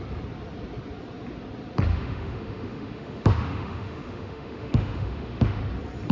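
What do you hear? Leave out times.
A basketball bouncing on a gym floor.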